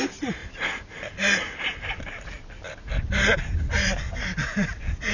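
Hard, breathy laughter in rapid gasping bursts with short squeaky voiced glides between them; a low rumble comes in about three seconds in.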